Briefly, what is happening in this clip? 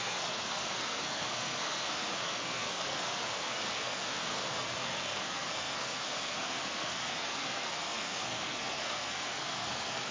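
Waterfall cascading over rock: a steady, unbroken rush of falling water.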